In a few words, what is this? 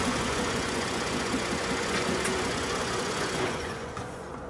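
truck engine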